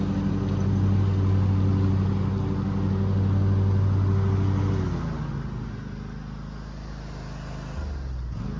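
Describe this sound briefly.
An engine running steadily with a slowly pulsing hum.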